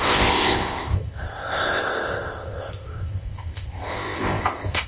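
A man breathing hard: one long, strong exhale in the first second, a weaker breath about two seconds in, and a short click near the end.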